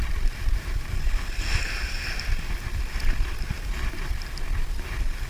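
Wind rumbling steadily on the microphone, with a faint hiss above it.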